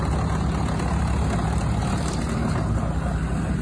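An engine running at a steady speed, a low even drone with no change in pitch.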